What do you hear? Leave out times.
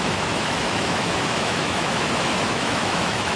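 Small mountain stream pouring over boulders in a short cascade.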